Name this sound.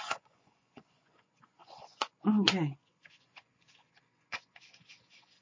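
paper trimmer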